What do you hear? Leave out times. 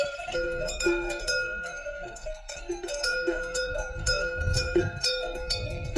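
Bells on grazing cattle clanking and ringing, several overlapping bell tones struck irregularly. Low rumbles come in now and then.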